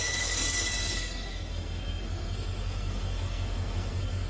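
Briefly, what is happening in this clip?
Passenger train running on the rails.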